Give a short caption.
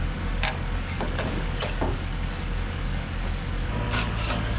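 Diesel engine of an IHI CL35 compact track loader running close by, a steady heavy drone.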